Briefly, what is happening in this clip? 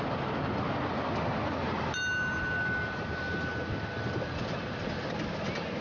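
Ride-on miniature railway trains running past, a steady rolling noise of wheels on track.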